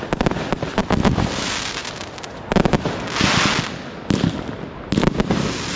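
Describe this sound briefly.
Aerial fireworks display: dense, rapid bangs of shells and cakes launching and bursting, with a few short lulls.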